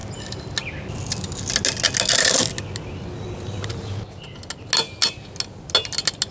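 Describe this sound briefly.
Test bars of wood and PETG-CF 3D-printed plastic being twisted to failure with a torque wrench.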